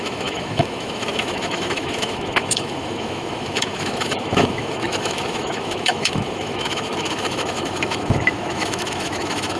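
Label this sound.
hand tool handling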